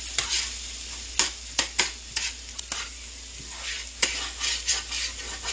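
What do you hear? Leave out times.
Diced peppers, onions and scrambled eggs sizzling with a steady hiss in a nonstick skillet as they are stirred, the utensil clicking and scraping against the pan at irregular moments.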